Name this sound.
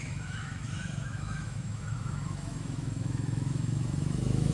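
vehicle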